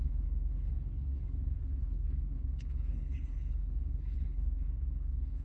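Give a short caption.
Car engine and road noise droning steadily inside the cabin of a moving car.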